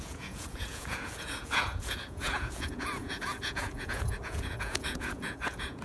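A person breathing hard close to the microphone while on the move, with footsteps and handling rustle.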